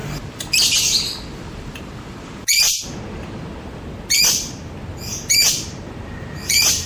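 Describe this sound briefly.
Lovebird calling.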